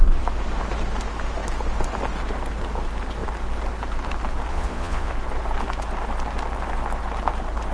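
Vehicle tyres rolling over a gravel track, a dense crackle of stones popping and crunching over a steady low rumble of the engine and road.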